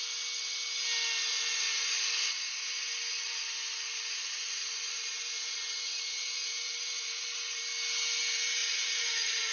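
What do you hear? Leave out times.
Electric wood router running with a steady high whine while its bit cuts a wooden guitar fretboard fed by hand.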